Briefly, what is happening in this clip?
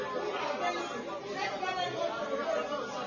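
Many voices talking over one another in a large room, a general chatter with no single clear speaker.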